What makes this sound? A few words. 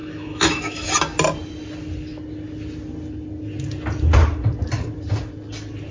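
spoon and bowl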